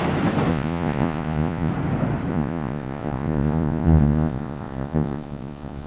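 Small waves breaking and washing onto a sandy beach, heard as a loud, low rumbling noise that is strongest at the start and slowly eases.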